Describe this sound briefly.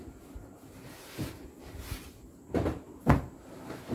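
Folded silk sarees being handled and laid down: a series of short fabric rustles and soft taps, spaced irregularly.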